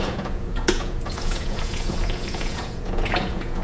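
A person drinking from a water bottle: faint swallowing and liquid sounds, with a single light click about a second in.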